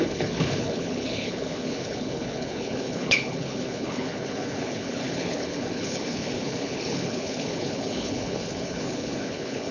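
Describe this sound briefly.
Kienyeji chicken pieces cooking in their broth in a pan, sizzling and bubbling steadily.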